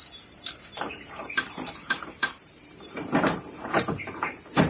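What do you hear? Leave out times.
Padlock and chain on a wooden door being worked with a key.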